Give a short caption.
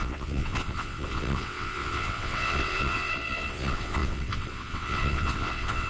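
Mountain bike descending a rough, rocky trail: wind buffeting the camera microphone, tyres rumbling and the bike rattling and clattering over bumps. A high squeal from the bike comes and goes several times.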